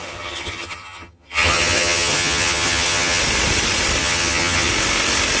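Electric drill running with a steady high motor whine. It stops briefly about a second in, starts again and runs steadily, then spins down at the end.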